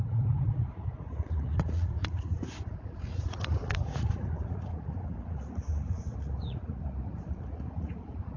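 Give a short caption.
Steady low rumble of motor vehicles and traffic, with scattered short clicks and knocks.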